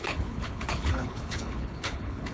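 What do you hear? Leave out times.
Footsteps of several people walking on pavement, a scatter of short clicks and taps, over a steady low rumble, with faint voices now and then.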